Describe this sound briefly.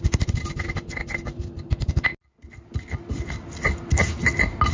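Stone pestle grinding and crushing chili, garlic and kencur into a paste on a stone mortar (Indonesian ulekan and cobek): a quick run of rough scraping and crushing strokes, stone on stone.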